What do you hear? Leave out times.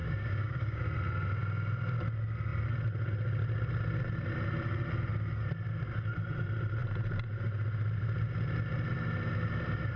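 Triumph Thunderbird Storm motorcycle's engine running while under way, loud and steady.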